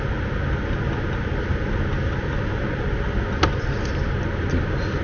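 Hands handling a compressor power cable and its small plastic fittings, with two sharp clicks, the first a little past halfway and the second at the end, over a steady low background noise.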